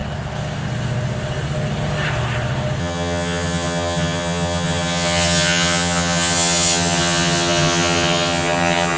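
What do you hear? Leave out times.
A freight train led by BNSF diesel locomotives, an SD70ACe and a GE ES44 'GEVO', passes at speed.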